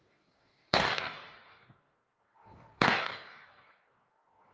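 Two loud firework bangs about two seconds apart, each trailing off in an echo over about a second.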